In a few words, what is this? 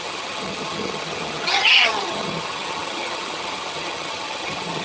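cat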